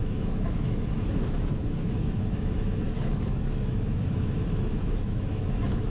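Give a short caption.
Steady rumble of road and engine noise from a car driving along.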